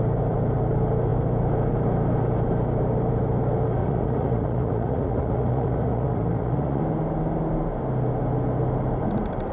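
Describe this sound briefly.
In-cabin sound of a Skoda Octavia RS's 2.0 TDI four-cylinder diesel under way at about 80–90 km/h: tyre and road noise with a steady engine drone.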